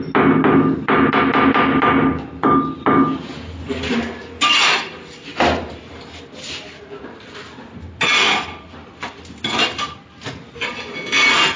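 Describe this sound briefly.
Mason's trowel tapping a ceramic wall tile to bed it into the mortar.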